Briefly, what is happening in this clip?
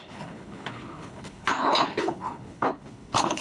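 Handheld propane torch hissing steadily as its flame heats a crankshaft ball bearing.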